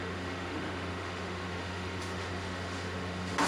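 Steady mechanical hum of workshop machinery or ventilation, with a short loud metallic clatter near the end.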